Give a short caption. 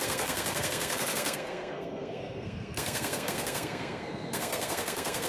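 Long bursts of rapid automatic gunfire, machine-gun style, one after another with short pauses between them. There are about four bursts, and each fades off in a short tail.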